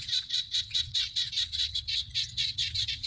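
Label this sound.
animal chorus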